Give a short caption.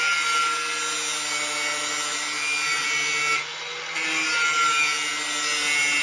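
Electric angle grinder sharpening the edge of a steel lawn mower blade: a steady, harsh grinding over the running motor's hum. The grinding breaks off briefly a couple of times.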